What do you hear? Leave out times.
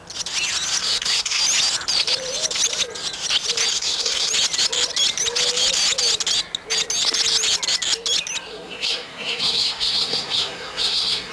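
Barn swallow nestlings begging for food at the nest.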